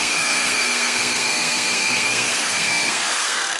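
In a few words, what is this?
rotary hammer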